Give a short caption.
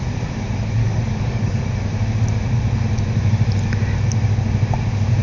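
Passenger train running along the track, heard inside the carriage: a steady low rumble.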